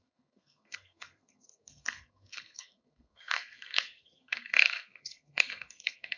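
Hands fiddling with a small black mounting bracket for a ring light, making a run of light clicks and rattles. They are sparse at first and come thicker and louder over the last three seconds.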